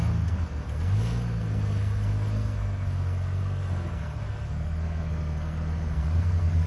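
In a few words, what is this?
engine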